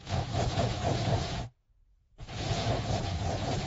Sound effects > Objects / House appliances
Cat brush brushing sofa - MS RAW
Recorded 2025 05 14 for Dare 2025-08 on the theme of friction specifically on fabrics. When my room-mate cleaned the couch from all the cat hair, by using the cat brush, I figured it might be a first recording of such an event, so I remade it. The couch's cover is a thick and tight fabric, the brush is plastic with metal brushes. I clamped my zoom h2n on the brush pointing towards it. Set in MS raw mode. So left is mid, right is side. To be converted to regular stereo or mono. It drew the cat's attention, wanting to be brushed, so you might hear her purring and bumping into the setup.
brush, brushing, cat-brush, Dare2025-08, fabric, Friction, H2n, MS, MS-RAW, RAW